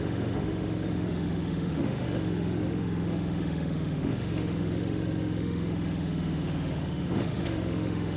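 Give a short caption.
2017 Harley-Davidson Road Glide Special's Milwaukee-Eight 107 V-twin, heard from the rider's seat. It eases off with a few sharp clicks.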